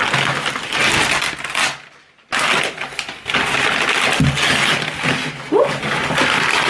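Plastic courier bag and brown kraft paper wrapping being torn open and crumpled by hand, a dense crackling rustle, with a brief gap a little over one and a half seconds in.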